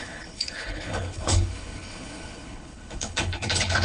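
AR-15 bolt carrier group being slid by hand into the upper receiver: one sharp metal click about one and a half seconds in, then a few lighter metallic clicks near the end.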